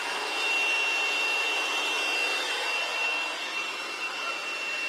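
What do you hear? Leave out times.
Electric air pump inflating a snow tube: a steady whirring rush with a constant high whine.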